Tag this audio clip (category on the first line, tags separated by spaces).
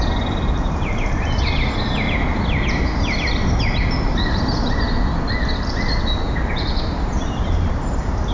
Soundscapes > Nature
modified-soundscape sound-installation alice-holt-forest weather-data raspberry-pi field-recording soundscape Dendrophone natural-soundscape artistic-intervention nature data-to-sound phenological-recording